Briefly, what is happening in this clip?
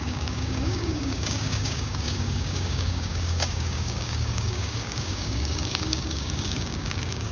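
Meat sizzling on a tiny electric grill: a steady hiss with scattered small crackling pops, over a steady low rumble.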